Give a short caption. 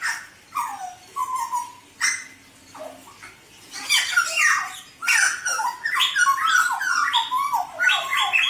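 Caged hooded butcherbird (jagal Papua) singing busily: a long run of short, varied chattering and whistled notes, broken by brief pauses.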